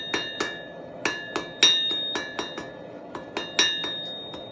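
Hand hammer striking red-hot 3/8-inch square steel bar on an anvil, forging it in runs of about three blows a second with a short pause about half a second in. The anvil rings after each blow. The pauses are for resetting the tongs, because the sway-backed anvil face could flip the work up.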